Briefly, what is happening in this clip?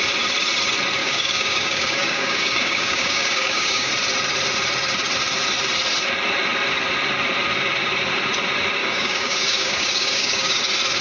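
Wood lathe turning a wooden blank while a flat chisel held on the tool rest scrapes along it: a steady, unbroken rasping scrape of wood being cut, with the lathe running underneath.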